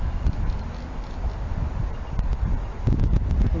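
Low, gusting rumble of wind on the microphone over outdoor street background noise, swelling about three seconds in.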